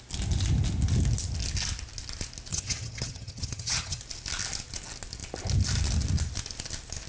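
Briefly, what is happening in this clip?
A foil-wrapped pack of football trading cards is torn open by hand, the wrapper crinkling and tearing in bursts of crackle. There are three dull low bumps from handling.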